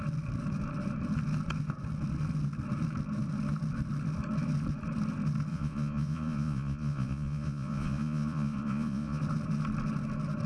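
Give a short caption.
Steady rushing and rumbling of a mountain bike ride picked up by an action camera: wind on the microphone and tyres rolling over a dirt singletrack, with scattered knocks from bumps in the trail.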